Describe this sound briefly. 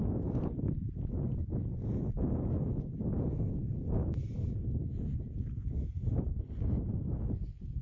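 Strong wind rumbling on the handheld camera's microphone.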